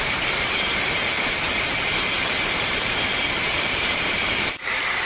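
Bosch angle grinder cutting through the steel wires of a BRC welded-mesh panel: a loud, steady high whine and grinding rasp of the disc in the steel, with a brief break about four and a half seconds in.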